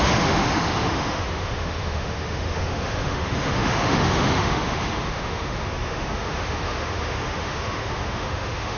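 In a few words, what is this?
ocean waves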